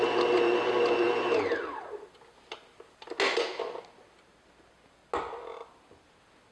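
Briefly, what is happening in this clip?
Stand mixer's motor creaming butter with the paddle attachment.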